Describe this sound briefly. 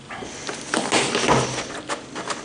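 Cardboard phone box being handled on a wooden table: the inner box slid out of its sleeve and opened, with scattered scrapes, rubs and light knocks, about four of them louder than the rest.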